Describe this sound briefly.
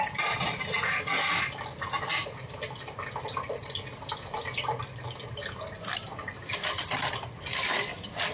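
Kitchen handling sounds: coconut milk sloshing and pouring, with irregular clinks and scrapes of a metal spoon and ladle against bowls and an aluminium wok, coming in clusters.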